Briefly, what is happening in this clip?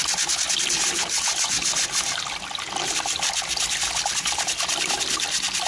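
A small brush scrubbing dirt off a raw quartz crystal in rapid back-and-forth strokes, bristles rasping on the rock.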